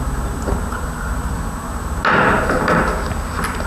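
Pen writing on paper on a desk, mostly quiet. One sharp knock comes about two seconds in, followed by a couple of faint ticks.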